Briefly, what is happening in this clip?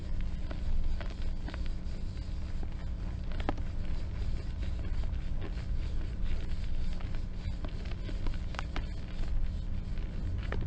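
Hands crushing and crumbling reformed gym chalk in a bowl of loose chalk powder: a continuous stream of small, soft crunches and crackles as the lumps break and the powder is squeezed and rubbed between the fingers.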